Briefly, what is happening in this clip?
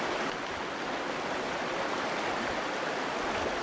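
Shallow, rocky river running fast over stones in riffles: a steady rush of water.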